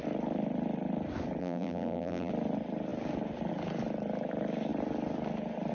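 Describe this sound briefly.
A steady low mechanical drone with a constant hum, like engine or road noise heard from inside a moving vehicle, with faint rustling on top.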